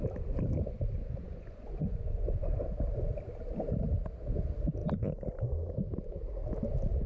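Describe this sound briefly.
River water heard from underwater.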